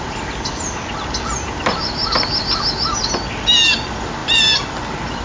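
Small birds calling in the trees: a few quick high chirps, a rapid trill around the middle, then two short harsh, buzzy calls, the loudest sounds, near the end.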